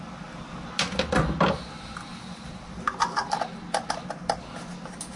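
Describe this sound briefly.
Light clicking, tapping and crinkling of hands working a small spice container open between measurements, in irregular clusters with a few sharper knocks.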